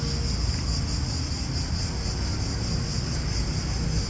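Crickets chirping in a steady, high, finely pulsing trill over a low rumble.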